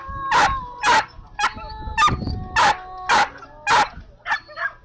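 A whippet barking repeatedly, about two sharp barks a second, with whining between the barks: a sighthound worked up during lure coursing.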